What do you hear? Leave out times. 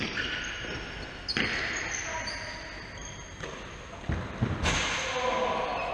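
Indoor five-a-side football on a wooden sports-hall floor: the ball being kicked and thudding off the floor and boards again and again, with players shouting to each other, all echoing around the hall.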